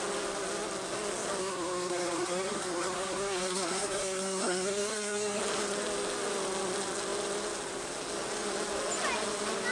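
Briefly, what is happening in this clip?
Honey bees buzzing at the entrance of a busy hive: a steady drone of many wingbeats, wavering a little in pitch. The colony is a strong one, foragers bringing in plenty of pollen.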